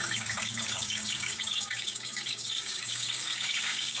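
Siomai deep-frying in hot oil in a pan: a loud, dense, crackling sizzle, with a low steady hum underneath.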